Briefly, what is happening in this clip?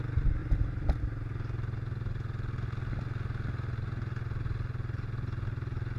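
ATV engine running as it drives along a dirt trail.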